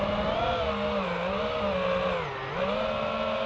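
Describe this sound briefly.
iFlight Titan DC5 FPV quadcopter's motors and propellers whining, the pitch rising and dipping as the throttle changes.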